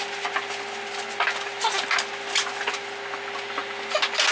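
A few light taps and clicks over a steady low hum, then a louder burst with a short vocal sound near the end.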